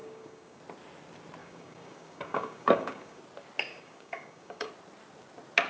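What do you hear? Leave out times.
Scattered knocks and clicks of a blender jar and its lid being handled and set onto the blender's motor base, about eight in all.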